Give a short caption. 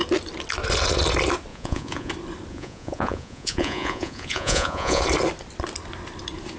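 Close-miked eating sounds: dal (lentil soup) slurped straight from a small steel bowl in a run of separate slurps, with chewing and swallowing in between.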